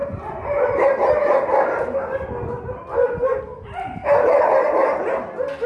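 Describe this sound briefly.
Several kennelled dogs barking and whining together, their drawn-out calls overlapping almost without a break, with a few short lulls.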